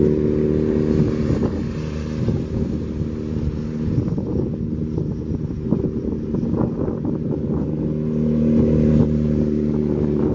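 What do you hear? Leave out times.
Motorcycle engine running at low, fairly steady revs during slow, tight-turn riding.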